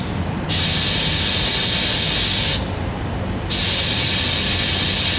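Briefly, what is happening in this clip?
TIG (gas tungsten arc) welding arc on a 316 stainless steel tube.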